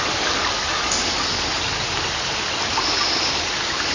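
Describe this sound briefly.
Shallow stream trickling over rocks: a steady wash of running water.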